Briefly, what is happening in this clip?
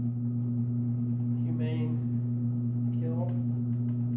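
A loud, steady low electrical hum, like a motor or appliance.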